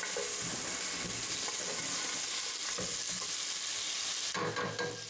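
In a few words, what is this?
sizzling butter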